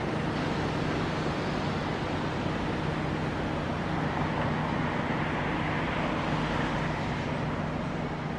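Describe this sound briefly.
Steady roadside traffic noise, with vehicles passing by and swelling now and then, over a steady low hum.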